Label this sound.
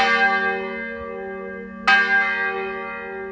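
church bell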